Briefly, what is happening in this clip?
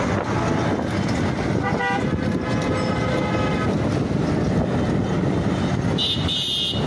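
Wind rushing over the microphone of a moving rider.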